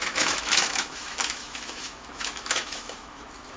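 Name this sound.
plastic bag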